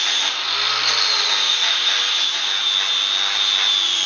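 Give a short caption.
Angle grinder with a sanding disc sanding a wooden knife handle.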